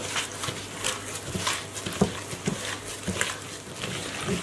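Gloved hand kneading a cookie-dough mix of butter, sugar and egg in a glass bowl: irregular short squelching sounds, a few each second, as the butter and sugar are worked together until the sugar softens.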